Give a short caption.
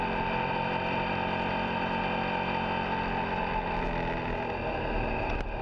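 Suzuki V-Strom 650XT's 645 cc V-twin engine running under way in third gear at around 50 km/h, its note rising and falling with the throttle. The engine is new and still being run in.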